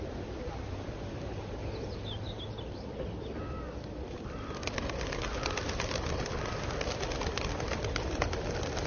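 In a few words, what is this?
pigeon flock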